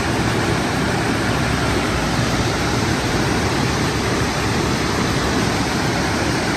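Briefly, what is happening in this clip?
Steady rush of falling water, even and unbroken, with no gusts or breaks.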